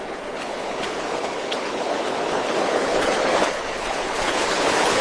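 Sea surf breaking and washing up the beach: a steady rush that swells slightly toward the end.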